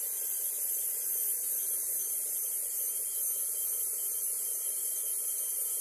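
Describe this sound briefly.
Rear stabilizer legs of an RC tow truck retracting under their small electric actuators.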